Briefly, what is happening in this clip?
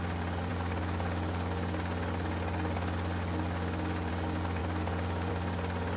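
Steady low mechanical drone of a rotor aircraft, unchanging in pitch and level.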